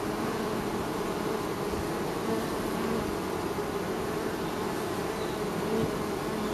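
Steady dense buzzing of a mass of honey bees crowding and flying at a beehive entrance, close to the microphone.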